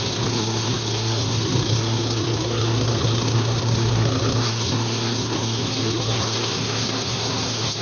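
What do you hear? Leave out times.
Hansa wood chipper running steadily while half-dead tree branches are fed through and chipped. Its steady drone wavers briefly a couple of times.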